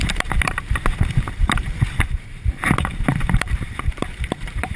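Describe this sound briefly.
Mountain bike riding fast down a dirt singletrack: tyres rolling over the rough ground, with frequent irregular knocks and rattles as the bike hits bumps, and wind rumbling on the microphone.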